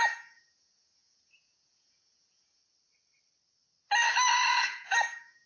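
Red junglefowl rooster crowing: the last short note of one crow right at the start, then a full crow about three and a half seconds in, a loud stretch of about a second ending in a brief, separate clipped final note.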